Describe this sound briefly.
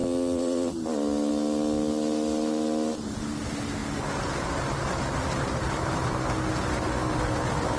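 Honda CBR250R single-cylinder engine pulling hard under acceleration, its note climbing steadily.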